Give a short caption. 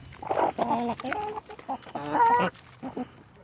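A flock of hens and a rooster clucking, with quick ticks of beaks pecking sunflower seeds from a hand.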